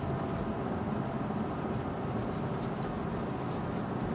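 Cabin noise of a 2007 Subaru Forester's flat-four boxer engine and tyres as it drives slowly over a snow-covered forest track: a steady rumble with a faint hum, a few light clicks, and one sharp knock near the end.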